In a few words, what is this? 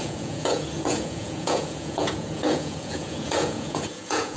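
ladle in pan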